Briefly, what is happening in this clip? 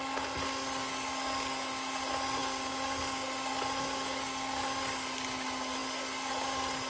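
Electric hand mixer with spiral hooks running steadily, a motor whine, as it works butter, flour and sugar into streusel crumbs.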